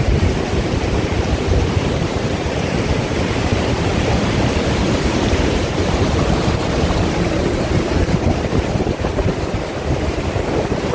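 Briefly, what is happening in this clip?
Mountain stream rushing over a small waterfall and down a rocky whitewater chute: a steady roar of churning water.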